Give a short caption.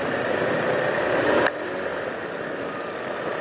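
Motor scooter riding along a street.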